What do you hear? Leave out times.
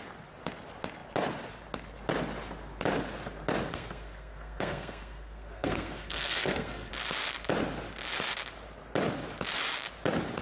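Mighty Hero 37-shot firework cake firing in quick succession.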